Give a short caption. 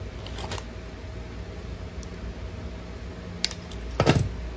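Handling noise at a workbench: a few light clicks and knocks as tools are handled.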